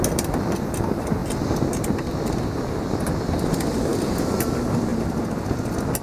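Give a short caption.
Fast-forwarded sounds of hand tools and metal parts being worked on a garden tractor.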